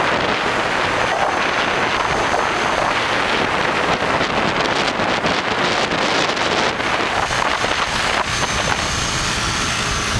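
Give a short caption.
Steady wind buffeting on the microphone over road and engine noise while travelling at speed along a road.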